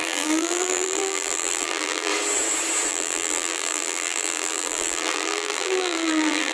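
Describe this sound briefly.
A few faint clicks.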